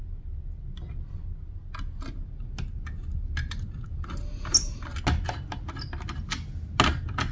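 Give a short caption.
Irregular small clicks and light metallic taps of a 1U CPU cooler and its mounting hardware being handled and fastened onto a motherboard.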